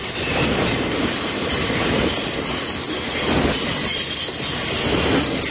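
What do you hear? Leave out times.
Freight train boxcars and tank cars rolling past close by: a loud, steady rumble of steel wheels on rail, with high-pitched wheel squeal riding over it.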